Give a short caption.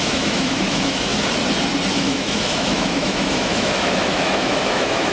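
Electric locomotive hauling a container freight train approaches, growing steadily louder.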